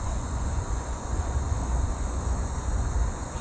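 Steady, unbroken high insect chirring, with a low steady rumble underneath.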